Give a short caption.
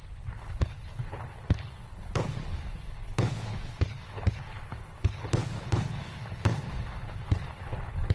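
Nico 'Tropical Island' 25-shot, 45 mm fireworks cake firing its shots one after another: a long, irregular string of sharp launch thumps and bangs from the bursting shells, with a low rumble between them.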